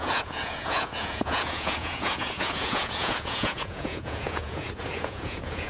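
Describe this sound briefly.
Inflatable sleeping mat being pumped up with its own small pump.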